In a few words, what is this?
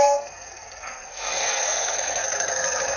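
model locomotive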